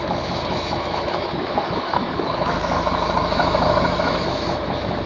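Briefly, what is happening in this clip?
Boat engine running steadily, a constant drone with the rush of wind and water over it.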